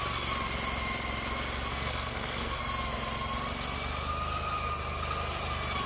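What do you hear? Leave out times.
A garden tractor's Kohler CH730 25 hp V-twin engine running under load, driving a front-mounted snowblower that is throwing snow from a deep drift.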